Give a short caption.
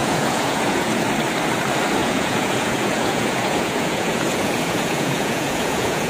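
Shallow, silty hill stream rushing steadily over boulders and stones in small rapids.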